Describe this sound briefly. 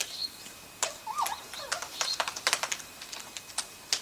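Yellow-tailed black cockatoos feeding in a tree: a dense, irregular run of sharp cracks and snaps as they chew and tear at seed pods and twigs, with faint short chirps now and then.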